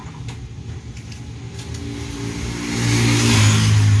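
A motor vehicle passing on the road, its engine hum and road noise swelling to their loudest about three seconds in.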